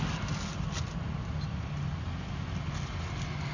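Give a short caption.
Steady low rumble of road traffic and engines at a roadside street stall, with a few light crinkles and clicks from a plastic bag being handled.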